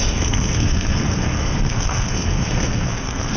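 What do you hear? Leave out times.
Steady rain pattering during a thunderstorm, with a low rumble underneath that swells a few times.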